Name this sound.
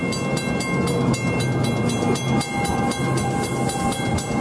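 passenger train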